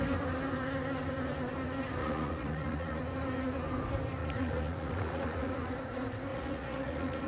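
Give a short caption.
Honey bees humming around an opened hive: the steady buzz of many bees in flight, even and unbroken throughout.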